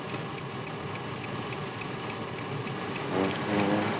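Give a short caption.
Steady road and engine noise from inside a moving car: an even, unbroken hiss and rumble.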